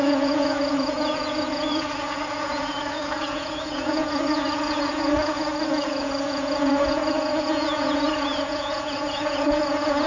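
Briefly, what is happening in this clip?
Honeybees buzzing: a steady, even droning hum, with a fast high trill and scattered short chirps faintly behind it.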